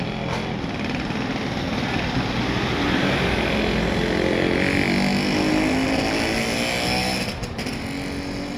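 A motorbike engine passes close by on a street, growing louder through the middle and dropping away near the end, over steady street background noise.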